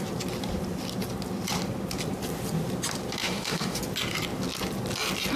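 Scattered small clicks and taps of gloved fingers working a wet tissue into a plastic cup of dye, more of them in the second half.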